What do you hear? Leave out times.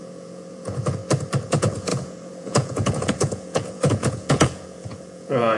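Typing on a computer keyboard: two runs of quick keystroke clicks with a short pause between them, as a phrase is typed into a text field.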